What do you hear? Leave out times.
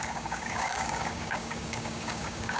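Plastic LEGO truck and trailer pushed by hand across a smooth tabletop: small wheels rolling with light, irregular clicking and rattling of the bricks, a few louder clicks along the way.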